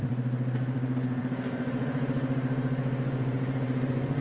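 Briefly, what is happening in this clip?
British Rail Class 55 Deltic locomotive's Napier Deltic two-stroke diesel engines running while the locomotive stands. After a cut, the locomotive passes under power.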